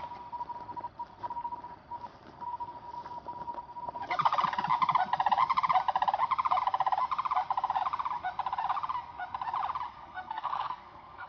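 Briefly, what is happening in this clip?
Sandhill cranes calling.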